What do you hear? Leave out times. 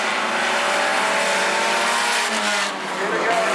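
Sport compact race cars' engines running on a dirt oval, several engine notes rising and falling as the cars circle.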